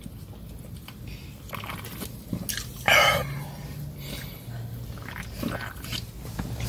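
A man drinking soda from an aluminium can: wet gulping and swallowing mouth sounds in two spells. There is a short loud breathy burst about halfway and a louder one near the end.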